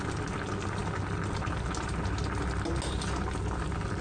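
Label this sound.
boiling pot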